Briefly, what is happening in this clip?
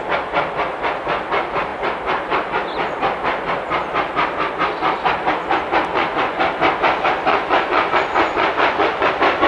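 GWR Manor class 4-6-0 steam locomotive 7812 'Erlestoke Manor' working a train, its exhaust beating quickly and evenly and growing louder as it approaches.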